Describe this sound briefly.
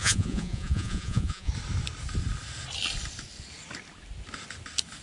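Low rumbling wind and handling noise on the microphone of an angler in a bass boat, rising and falling, with a few sharp knocks from fishing gear.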